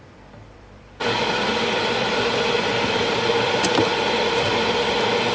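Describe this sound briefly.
Scattered clicks and knocks of household objects being handled.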